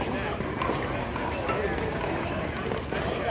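Indistinct background voices, too faint to make out words, over steady outdoor noise, with a few sharp clicks.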